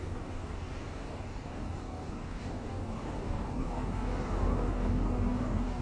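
Motorcycle engine running steadily while riding, with road and wind rumble on the microphone; the engine note swells slightly about three and a half seconds in.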